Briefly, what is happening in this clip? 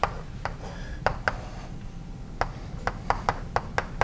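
Hand-writing on a board.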